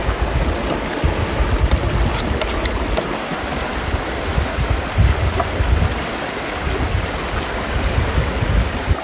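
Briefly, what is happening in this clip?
Shallow river rushing steadily over rocks.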